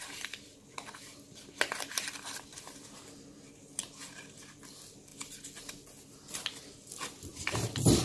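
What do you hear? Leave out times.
Brown paper wrapping crinkling and tearing as a small oil bottle is unwrapped by hand, with scattered crackles throughout.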